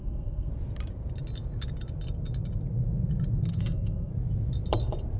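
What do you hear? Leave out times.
Small metal automatic gate latch and its hardware clinking and clicking as it is handled and fitted by hand: a scattered string of sharp metallic clicks and clinks, a few ringing briefly, over a steady low rumble.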